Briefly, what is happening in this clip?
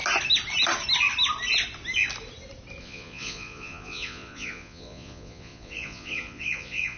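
A bird calling.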